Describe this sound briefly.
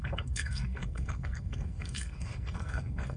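Close-miked eating sounds: a person chewing and biting fast food, with many small irregular wet clicks and light crunches, over a steady low hum.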